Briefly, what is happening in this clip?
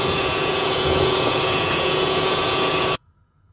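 Electric hand mixer running steadily at speed, its beaters whisking cake batter.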